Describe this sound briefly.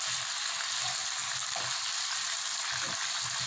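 Marinated chicken drumsticks sizzling steadily as they fry in butter and oil in a nonstick pan on medium flame.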